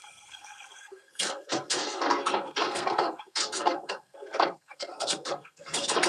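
Wire spider skimmer scraping and clattering against a metal kadai as it scoops fried chana dal pakodas out of hot oil, in a run of short bursts starting about a second in. A faint steady hum comes before them.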